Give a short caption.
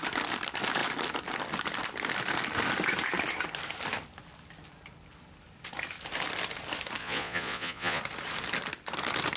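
Clear plastic bags and bubble wrap crinkling and crackling as they are handled.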